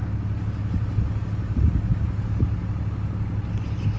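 Steady low rumble of engine and road noise from inside a moving vehicle.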